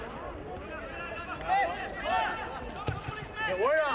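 Distant shouting voices across an outdoor football pitch, calls rising and falling in pitch, with a single sharp knock about three seconds in.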